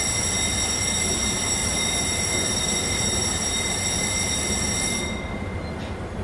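A high-pitched ringing tone that holds steady for about six seconds and then cuts off abruptly, over a low steady hum.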